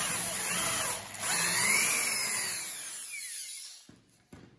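Electric drill boring out the centre hole of a small metal stop pin held in pliers, enlarging it to take an M6 bolt. The drill runs with a short break about a second in, then its whine drops in pitch as it spins down at about three and a half seconds, followed by two light knocks.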